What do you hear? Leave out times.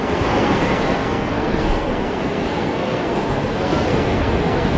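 Surf breaking and washing up a sandy beach, a steady rush of waves.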